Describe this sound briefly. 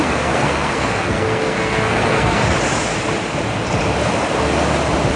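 Sea waves breaking and washing up a beach beside rocks.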